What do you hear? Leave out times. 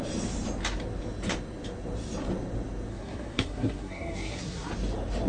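Train running along the track, heard from the driver's cab.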